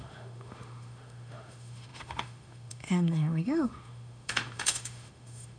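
Hands handling cardstock on a clear plastic stamp-positioning platform: light taps, clicks and paper rustles, with a clutch of sharper clicks about four and a half seconds in. A brief wordless voice sound, like a hum, comes about two and a half seconds in, over a low steady hum.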